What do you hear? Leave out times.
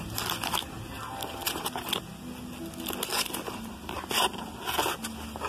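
Baseball cards in plastic penny sleeves being flipped through by hand in a cardboard box: a run of irregular plastic crinkles and sharp card ticks.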